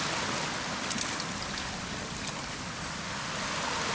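Sea surf washing against a rocky shore, a steady rushing noise with wind buffeting the microphone and a few faint clicks.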